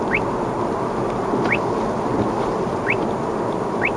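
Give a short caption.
Uniden R7 radar detector sounding its Ka-band alert.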